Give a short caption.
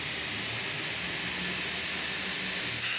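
100 A plasma cutter arc hissing loudly and steadily as the CNC torch cuts steel plate, with a low hum beneath.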